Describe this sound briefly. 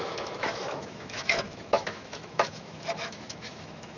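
A stainless steel butt-joint exhaust band clamp clinking and scraping as it is worked into position by hand on an exhaust pipe: scattered light metallic clicks.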